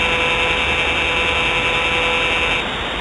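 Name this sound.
camera motor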